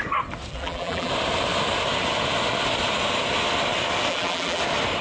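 Anar (ground fountain firework) spraying sparks with a loud, steady hiss that builds over the first second and dies away at the end.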